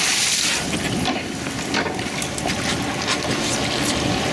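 A tarpon thrashing and splashing at the boat's side in the first second, then water slapping and trickling as it is held alongside. Beneath it a boat engine idles steadily in gear.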